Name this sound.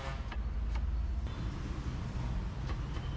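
traffic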